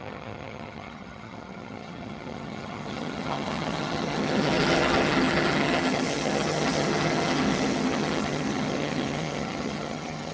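Electric freight locomotive hauling a freight train passing close by on the rails. The rumble of wheels and cars builds, is loudest about four to eight seconds in, then slowly fades.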